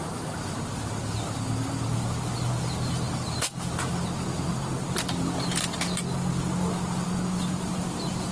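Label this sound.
air rifle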